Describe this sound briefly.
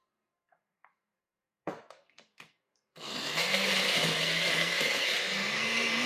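A few short clatters and knocks.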